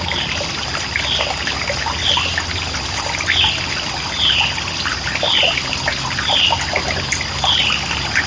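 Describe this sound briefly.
Woodland ambience: a steady high whine of cicadas.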